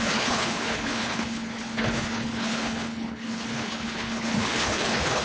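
Rustling and crinkling of the plastic protective bag as it is pulled off a Thermomix TM6 food processor, in uneven swells.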